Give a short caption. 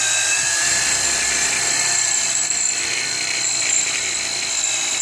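Handheld electric drill running steadily with a high whine, its bit drilling out the seized remains of a broken spark plug from the spark plug channel of an aluminium cylinder head.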